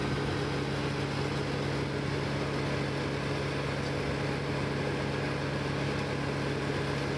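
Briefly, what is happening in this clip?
An engine running steadily at one constant speed, a continuous even hum with no revving.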